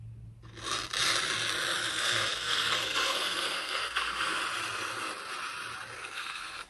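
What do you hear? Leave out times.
The M4 steel blade of a Spyderco Bradley 2 folding knife slicing through a sheet of thin lined paper.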